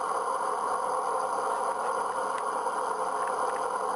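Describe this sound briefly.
Steady, unchanging drone of a Ford Trimotor's radial engines, heard through an old, worn film soundtrack.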